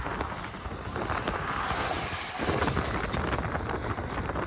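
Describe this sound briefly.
Wind rumbling across the microphone, with cars hissing past on a wet road.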